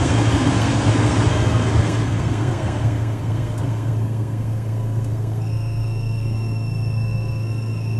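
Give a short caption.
BMW E90 climate-control blower fan running over a steady low engine hum.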